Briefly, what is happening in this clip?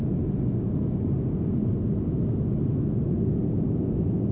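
Steady low rumble inside the cabin of a Boeing 787-9 airliner, the engines and airflow heard from a window seat, unchanged throughout.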